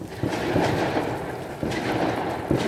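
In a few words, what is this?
fireworks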